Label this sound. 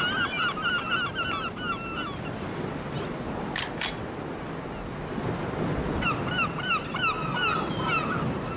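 gunshot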